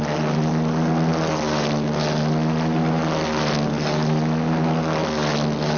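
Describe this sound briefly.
A loud engine running at a steady speed.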